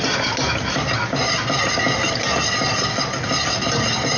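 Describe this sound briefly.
A spoon or whisk stirring milk and packet chocolate sauce mix in a pot, a soft scraping with scattered light clinks against the pot.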